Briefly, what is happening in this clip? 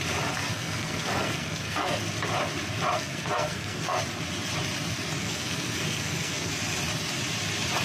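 Fried rice sizzling steadily in a wok over a gas flame as it is stir-fried with a wooden spatula.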